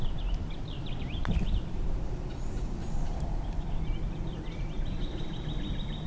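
A putter strikes a golf ball once, a single sharp click about a second in. Birds chirp throughout over a steady low rumble.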